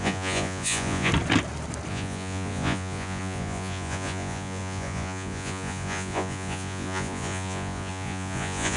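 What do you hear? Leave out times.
A flock of plosur pigeons feeding on grain on the ground: a patter of many small pecking clicks and taps.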